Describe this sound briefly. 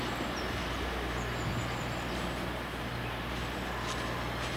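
Diesel train engine running, a steady low drone over rail and wheel noise.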